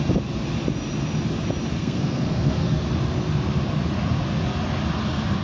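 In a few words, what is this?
jet airliner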